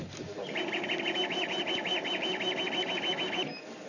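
Laser cutter's head moving back and forth over the workpiece, its motors making a fast run of evenly repeated chirps. The chirps start about a second in and stop just before the end.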